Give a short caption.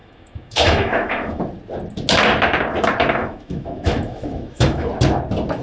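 Table football game in play: an irregular run of sharp knocks and thuds as the figures strike the ball and the ball hits the table, with several louder slams.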